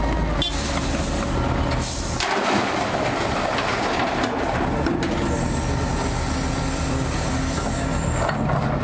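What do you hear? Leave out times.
Diesel engine of a Liebherr 944 C crawler excavator running under load while it loads rock.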